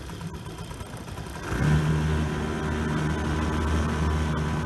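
Hangkai 3.5 HP outboard motor running; about two seconds in it gets abruptly louder and settles into a steady, even engine note.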